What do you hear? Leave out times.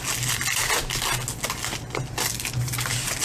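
Foil wrapper of a trading-card pack being torn open and crinkled by hand, in irregular crackling bursts over a low steady hum.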